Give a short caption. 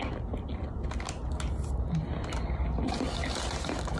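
Toasted cornstarch chunks and powder crunching as they are scooped with a spoon and chewed.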